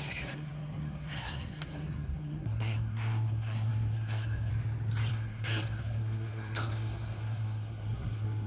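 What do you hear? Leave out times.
Brushless-powered Redcat Volcano EPX RC monster truck tearing across loose dirt.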